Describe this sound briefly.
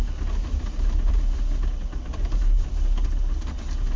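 A Jeep running with a low, uneven rumble.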